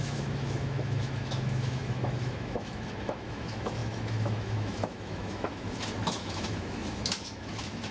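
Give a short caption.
Running noise inside an E2 series Shinkansen car as it slows on the approach to its terminus.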